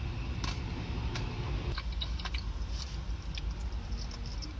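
Close-up biting into and chewing a slice of crème brûlée dessert pizza with a caramelised sugar topping: scattered small clicks and crunches of the bite and chewing over a steady low background rumble.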